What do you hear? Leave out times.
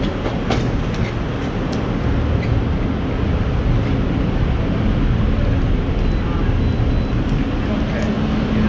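City riding noise recorded from a moving bicycle: a steady low rumble of wind and traffic.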